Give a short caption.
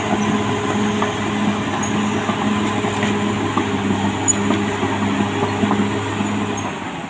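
Caterpillar D6R XL crawler dozer running under load: the diesel engine runs steadily while the steel tracks clank and squeal.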